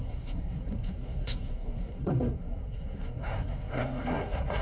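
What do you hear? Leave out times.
Cardboard box being handled and opened by hand: scattered knocks and taps, with stretches of scraping and rustling, over a steady low hum.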